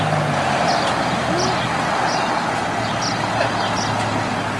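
BMW 650i convertible's V8 engine running low and steady as the car creeps at walking pace, under a steady outdoor hiss, with birds chirping briefly about once a second.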